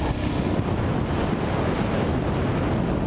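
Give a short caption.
Enduro dirt bike engine running at speed along a rough trail, heard through heavy wind buffeting on a bike-mounted camera microphone.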